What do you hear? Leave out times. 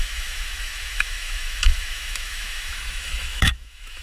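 Ice axe picks and crampon points striking into waterfall ice.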